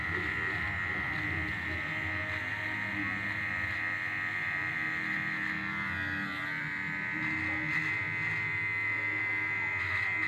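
Cordless electric hair clipper buzzing steadily with a high whine as it trims the hair along the side of the head.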